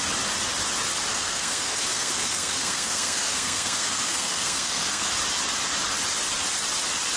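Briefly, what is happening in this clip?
Heavy rain pouring down in a steady hiss.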